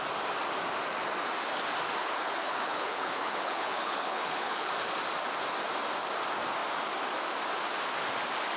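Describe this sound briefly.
Rough sea surf breaking on the shore after a storm.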